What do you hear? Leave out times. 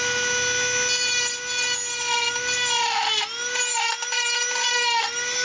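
Handheld Dremel-style rotary tool running at high speed, its whine dipping in pitch again and again as the spinning bit is pressed into the plastic caps on the gauge housing's pins to drill them out.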